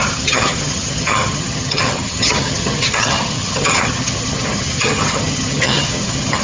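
Cooked rice being stirred and scraped around a pan with a spatula over a steady sizzle, with a scraping stroke about every second.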